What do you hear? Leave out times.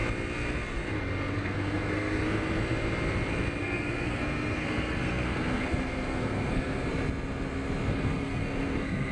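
Low-displacement Yamaha motorcycle engine running under way at road speed, with wind rushing over the microphone.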